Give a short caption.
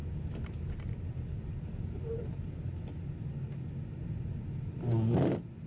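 Inside a car driving on a snow-covered road: steady rumble of tyres and engine.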